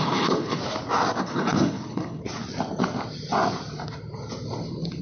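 Hands opening a shipping package: rustling with several sharp clicks and knocks, the loudest about one and a half seconds in, then quieter handling.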